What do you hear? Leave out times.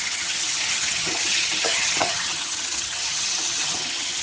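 Chunks of raw beef sizzling in hot oil in a steel pan as they sear, stirred with a wooden spoon that knocks against the pan now and then.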